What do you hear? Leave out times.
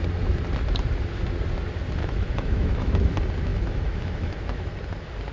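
Rain falling on the fabric of a fishing shelter, heard from inside: a dense hiss with fine scattered drop clicks over a low rumble.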